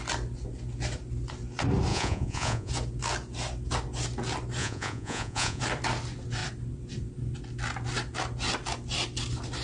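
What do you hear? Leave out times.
Scissors cutting through a sheet of paper, faint, in a long irregular run of short snips.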